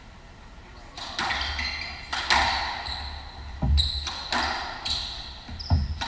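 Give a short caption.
A squash rally.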